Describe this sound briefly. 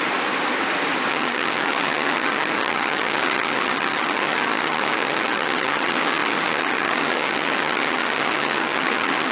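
Shallow river rushing over a stony bed in a riffle: a steady, unbroken rush of water.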